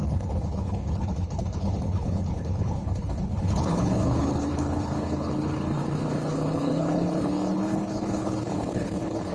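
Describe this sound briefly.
A drag car's twin-turbo big-block V8 running loud on the starting line.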